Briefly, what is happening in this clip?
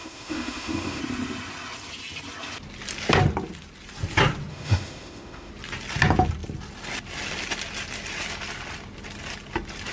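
Tap water running and splashing into a stainless-steel kitchen sink while boiled pork ribs are rinsed in a mesh sieve.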